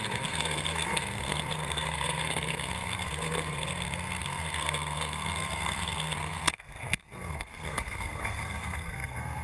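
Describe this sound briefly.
Blade 350 quadcopter's electric motors and propellers humming steadily, heard from the camera on the drone itself.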